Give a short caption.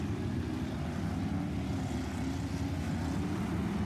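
Several stock car engines running at race speed together on a dirt track: a loud, steady, layered engine drone that never lets up.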